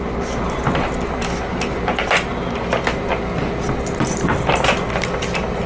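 Hard plastic dog puzzle feeder clicking and rattling in scattered irregular taps as a puppy noses and paws at its sliding covers and bone pegs, with metal tags on her collar jingling; the sharpest click comes just past halfway.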